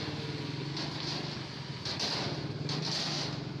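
Small motor scooter engines running at low speed as scooters ride slowly onto a wooden ferry deck. The steady engine hum is broken by a couple of short hissing bursts.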